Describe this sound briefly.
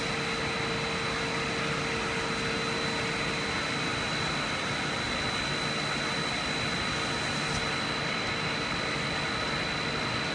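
HDPE raffia tape stretching plant running: a loud, steady machinery drone with a constant high-pitched whine and a lower hum, and a few faint ticks.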